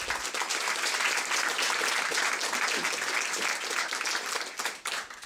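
An audience applauding, which dies away over the last second or so.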